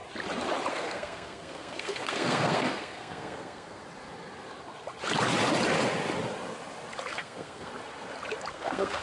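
Small waves washing in over the shallows with gentle lapping, swelling twice: a little before two and a half seconds in, and louder about five and a half seconds in.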